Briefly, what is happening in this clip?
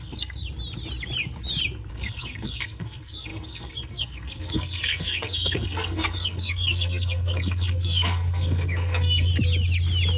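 A brooder full of young Cochin and Appenzeller Spitzhauben chickens peeping and chirping: many short, high, falling calls overlapping continuously.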